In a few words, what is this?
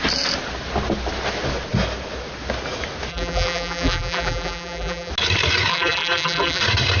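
scraping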